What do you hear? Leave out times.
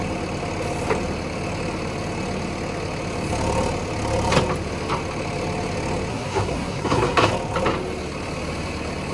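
Heavy diesel engine running steadily at low revs.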